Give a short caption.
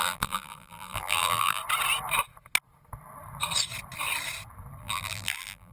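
Close handling noise on a small sailboat's mast-mounted camera as the mast is lowered: repeated knocks, clicks and scraping against the mast and mount.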